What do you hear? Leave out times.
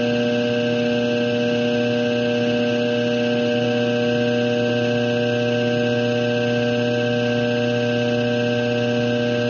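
Electric potter's wheel spinning, its motor giving a steady, unchanging electrical hum.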